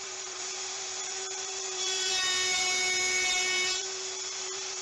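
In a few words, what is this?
router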